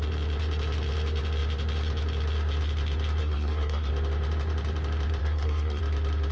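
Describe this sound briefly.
Vintage two-stroke snowmobile engines idling steadily with a loud, low hum while the sleds wait to start a race.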